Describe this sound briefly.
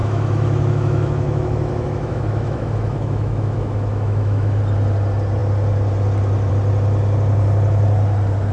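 Steady low drone of a semi truck's diesel engine and road noise heard inside the cab while driving.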